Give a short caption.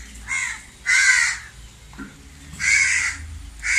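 House crows cawing.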